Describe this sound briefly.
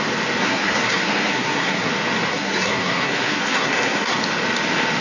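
Irregular clicks and light metal taps of hand tools and bolts while a blower housing is bolted onto a small engine, over a steady background hum.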